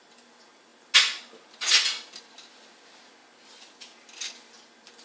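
A baby's plastic toy, with rings and beads, rattling and clattering on a high-chair tray as she handles it. There are two loud short clatters about a second and one and a half seconds in, then a few fainter ones.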